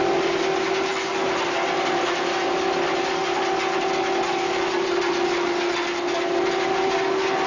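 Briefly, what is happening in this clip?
Ball fiber pillow filling machine running: a loud, steady rushing of its blower fans and air ducts, with a constant hum.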